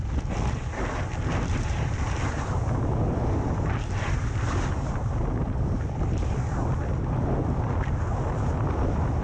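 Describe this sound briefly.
Heavy wind buffeting the camera's microphone at riding speed, a steady low rumble, with a snowboard's edge scraping over the snow in repeated hissing swells as it carves turns.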